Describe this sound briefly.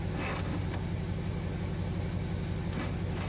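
An engine running at a steady idle.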